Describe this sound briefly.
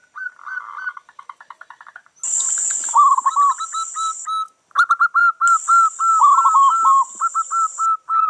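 Zebra doves (perkutut) cooing, their rapid staccato trilled coos following and overlapping one another over and over.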